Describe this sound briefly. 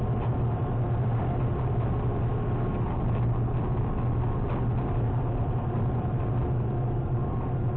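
Mack LR side-loader garbage truck driving, its engine and drivetrain running with a steady low drone and a few steady tones, with scattered clicks and rattles from the body and hopper.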